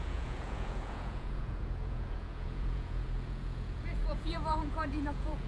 lippstadt, cappelstraße, at traffic sign
a blind woman at a traffic sign, waiting then crossing the street while talking about her disease
soundmap nrw - social ambiences and topographic field recordings
Lippstadt, Germany